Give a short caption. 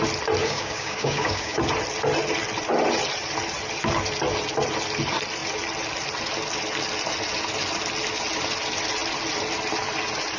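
Canned tuna and eggplant sizzling steadily in a frying pan.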